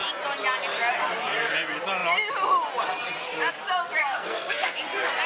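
Several voices talking over one another: the steady chatter of a busy restaurant dining room.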